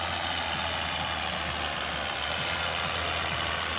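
John Deere 7710 tractor's six-cylinder turbo diesel running steadily and loudly under load as it pulls a heavy weight-transfer sled down the pulling track.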